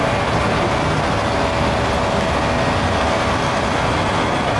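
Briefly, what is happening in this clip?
Outdoor car-gathering ambience: indistinct voices in the background over a steady low rumble of vehicles.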